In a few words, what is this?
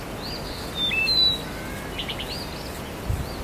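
bird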